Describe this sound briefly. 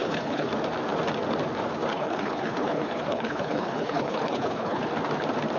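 Light rain falling, with scattered drops ticking faintly on window glass in an even, steady hiss.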